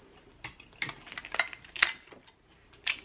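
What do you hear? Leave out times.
Boiled Dungeness crab shells cracking and snapping as the legs are broken apart by hand: a string of sharp, crisp cracks.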